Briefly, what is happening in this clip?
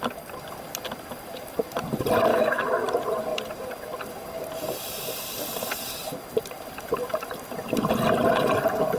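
Scuba diver breathing through a regulator underwater.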